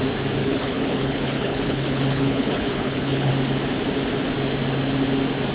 While walking, I made a stop near a wind turbine. This recording is the strong and unpleasant noise inside the wind turbine column.
La Bruyère, Belgium